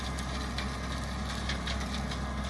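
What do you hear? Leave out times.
Compact tractor engine running steadily under load as its rear-mounted rotary cutter (brush hog) mows through brush and saplings, with frequent snapping and crackling of woody stems.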